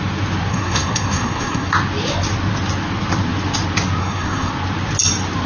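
Hands, wetted with water, patting and pressing raw chicken mince into a flat chapli kebab patty: soft squishing, with two sharp clicks about one and a half seconds in and about four and a half seconds in, over a low steady hum.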